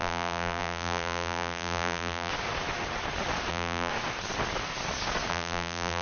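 Passenger coaches of an express train passing close by: a steady rushing of steel wheels rolling on the rails.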